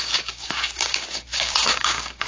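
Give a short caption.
A toy car's cardboard blister card being torn open by hand: paper ripping and plastic crinkling in irregular bursts.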